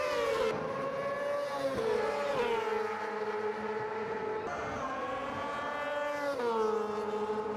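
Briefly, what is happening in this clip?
Race motorcycle engines at high revs in a close pack.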